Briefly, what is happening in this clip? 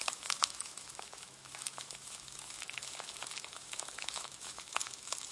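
Plastic packaging around a brush crinkling as it is handled, a continuous run of irregular crackles.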